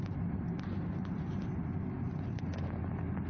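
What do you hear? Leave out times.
Steady road and engine noise of a moving car heard from inside the cabin: a continuous low rumble with a few faint clicks.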